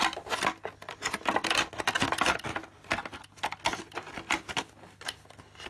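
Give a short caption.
Irregular clicks, taps and light clattering of a hard plastic RC car body shell being handled and pushed down onto a Kyosho Ultima RB6.6 buggy's chassis while the antenna is lined up with its hole.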